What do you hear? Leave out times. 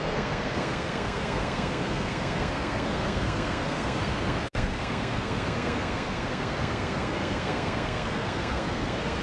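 Steady, loud rush of the Reichenbach Falls, a large mountain waterfall, pouring down its rocky gorge.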